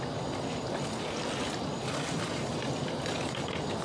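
Garden hose spray nozzle running water onto a dyed uniform held over a plastic bucket, a steady hiss of spray, with a few short clicks near the end.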